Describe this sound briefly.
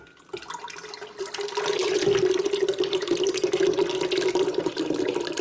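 Buttermilk and melted butter poured in a steady stream from an enamel pot into a stainless-steel mixing bowl, splashing into the yeast water already in it.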